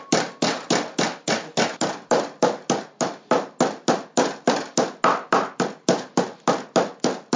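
Meat mallet pounding pork cutlets flat for tonkatsu on a cutting board: a steady run of blows, about four a second.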